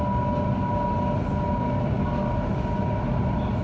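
Waratah Series 1 electric train running at speed, heard from inside the carriage: a steady low rumble with a held high tone over it.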